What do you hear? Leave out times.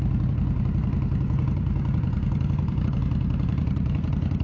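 2020 Indian Scout's liquid-cooled V-twin idling steadily through a Vance & Hines aftermarket exhaust.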